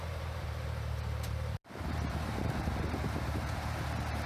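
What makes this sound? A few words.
car engine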